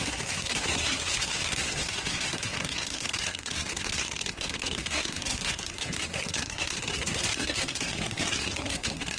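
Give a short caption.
Hail and rain pelting a minivan's roof and windshield, heard from inside the cabin as a dense, steady patter of small impacts over a low road rumble.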